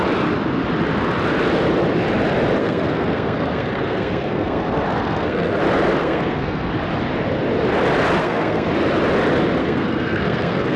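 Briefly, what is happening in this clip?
AV-8B Harrier II's Rolls-Royce Pegasus vectored-thrust turbofan holding the jet in a hover.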